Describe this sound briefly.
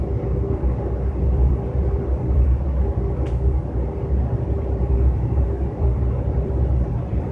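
Steady low rumble with a constant hum underneath: background room noise with no distinct sound from the exercise.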